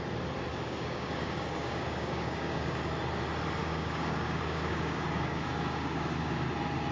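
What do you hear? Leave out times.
Farm tractor's diesel engine working hard under load while hauling a trailer through deep mud.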